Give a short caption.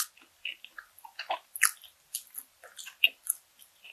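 Close-miked chewing and biting of a breaded, deep-fried croquette: a steady stream of small, crisp crackles and clicks.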